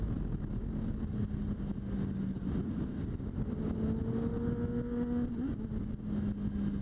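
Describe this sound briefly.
Suzuki GSX650F's inline-four engine running on the road under a steady rush of wind noise.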